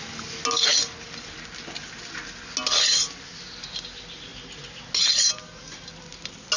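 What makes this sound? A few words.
spatula in wok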